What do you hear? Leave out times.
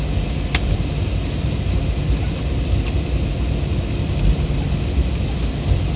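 Cabin noise of an Airbus A320 airliner taxiing: a steady low rumble of the engines at idle, with a faint steady whine and a few sharp clicks and rattles from the cabin.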